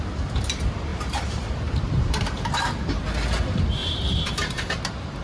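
Dishes and cutlery clinking now and then in an eatery, over a steady low traffic rumble. A brief high tone sounds about four seconds in.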